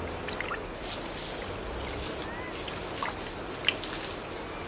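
Water lapping and splashing lightly over a steady hiss as rhesus macaques drink at a pool, with scattered short high chirps and clicks.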